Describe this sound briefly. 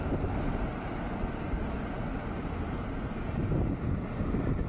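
Steady wind rumble on the microphone from riding in an open vehicle, mixed with the running noise of a freight train pulling away.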